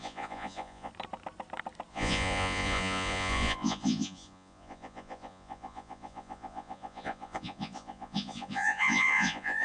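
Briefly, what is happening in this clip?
Fowl clucking in a rapid, even run.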